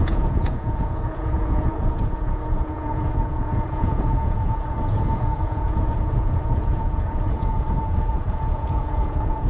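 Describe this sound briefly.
Wind buffeting the microphone over the rumble of bicycle tyres on a rough paved path.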